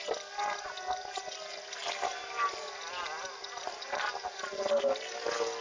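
A 60 W CO2 laser cutter at work: the gantry's stepper motors whine in short glides that rise and fall in pitch as the head moves and changes direction, over a steady hum and irregular ticks.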